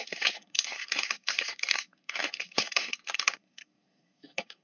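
Plastic candy packaging crinkling as it is handled, in clusters of rustles for about three and a half seconds, then a couple of brief rustles near the end.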